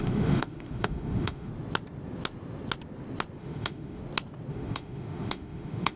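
Hammer tapping on a rock concretion to split it open in search of a fossil crab: about a dozen sharp, evenly paced strikes, roughly two a second.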